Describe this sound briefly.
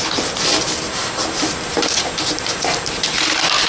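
A sheet of paper being folded and creased by hand on a tabletop: irregular rustling and sliding with sharp little crinkles as the folds are pressed flat.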